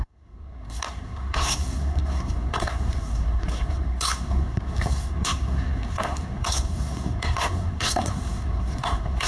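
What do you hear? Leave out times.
A metal spoon and raw chicken wings knocking against a metal pot as seasoning is stirred in and the wings are mixed, in irregular clinks and knocks over a low steady hum.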